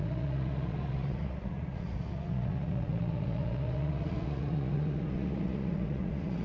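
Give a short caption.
Motorcycle engine pulling away and accelerating.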